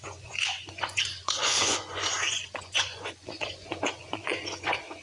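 Close-miked chewing and mouth sounds of a person eating rice and spicy quail curry, with irregular wet smacking clicks.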